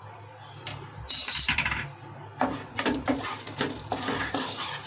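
Chilli powder stirred in hot oil in a nonstick kadai: a short, loud clatter about a second in, then a wooden spatula scraping the pan in quick strokes over a light sizzle.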